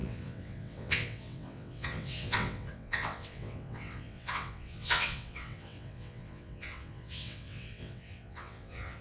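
Metal spoon stirring chopped tomato, onion and herbs in a plastic bowl, knocking and clinking against the bowl about eight times at irregular moments.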